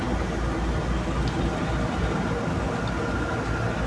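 Hand saw cutting across a sheesham hardwood strip, over a steady low hum.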